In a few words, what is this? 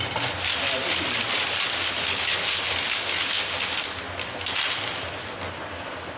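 candy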